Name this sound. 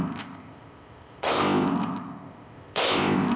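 revolver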